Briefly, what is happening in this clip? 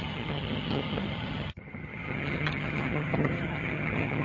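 Small boat's outboard motor running steadily, with wind buffeting the microphone.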